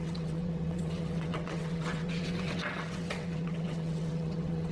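Paper pages and card inserts of a handmade junk journal being turned and handled: soft paper rustles and a few light clicks, the sharpest about three seconds in, over a steady low background hum.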